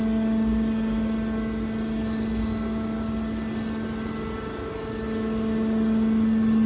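Hydraulic power unit of a scrap metal baler running with a steady hum while the ram pushes a compressed bale of aluminium scrap out of the chamber, growing louder in the last couple of seconds as it works under load.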